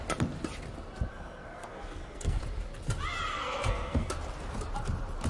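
Badminton rally on an indoor court: rackets striking the shuttlecock with sharp cracks, and players' footsteps and shoes on the court mat. About three seconds in there is a short pitched squeal, a shoe squeak or a player's cry.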